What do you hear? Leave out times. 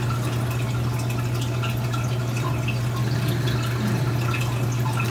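Room tone: a steady low hum with faint, scattered small ticks and no clear event.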